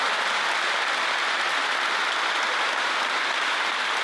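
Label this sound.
applause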